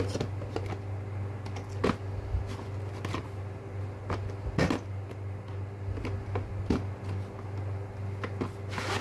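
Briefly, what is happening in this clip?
A plastic VHS cassette and its cardboard slipcase being handled.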